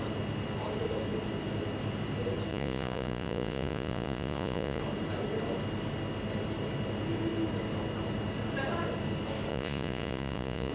Raststätte Hildesheimer Börde an der Autobahn A7. Fieldrecording. Mitte April 2016. Abends, etwa um 19:00h. Wolkenloser Himmel, fließender Verkehr, wenig Besucheraufkommen. Position im Eingangsbereich. Gerätschaften der Systemgastronomie. Reinigungsarbeiten.
Germany, 19 April 2016, 19:30